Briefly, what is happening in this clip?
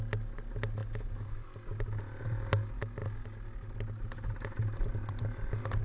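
Yamaha DT175 dirt bike's single-cylinder two-stroke engine running under way, with wind rumbling on the microphone and frequent short knocks.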